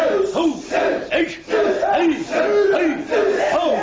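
A group of karateka shouting short kiai together, over and over, about two shouts a second.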